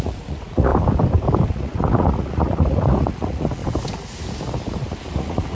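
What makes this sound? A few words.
wind and waves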